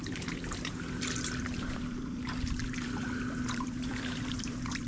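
Water trickling and lapping against a small fishing boat, with many small splashy ticks, over a steady low electric hum.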